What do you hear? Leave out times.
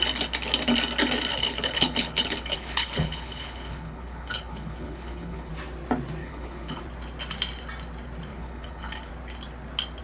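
Ice cubes clinking and rattling against a drinking glass as an iced café latte is stirred with a straw.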